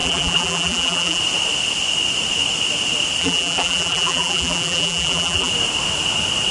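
Steady high-pitched drone of rainforest insects, an even buzzing tone that holds without a break.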